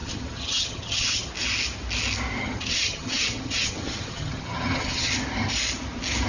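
Braveheart stainless steel safety razor with a Gillette Super Platinum blade scraping stubble through shaving cream: a dozen or so short, faint rasping strokes, about two a second, with a brief pause in the middle.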